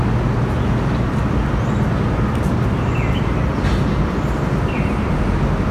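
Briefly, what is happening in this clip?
Steady outdoor city background: a continuous low hum and rumble like distant traffic or machinery.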